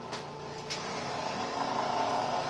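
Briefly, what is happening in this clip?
Electric masticating juicer fitted with a grinding attachment, its motor running steadily as carrots are forced down the feed chute with a plunger and ground to mash.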